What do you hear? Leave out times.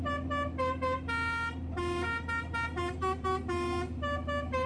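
Concrete mixer truck engine running steadily with a deep drone.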